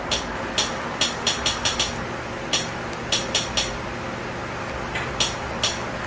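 About twenty sharp clicks in quick runs with short pauses: the buttons of a Fire TV remote being pressed to step the cursor across an on-screen keyboard, letter by letter. A faint steady hum sits underneath.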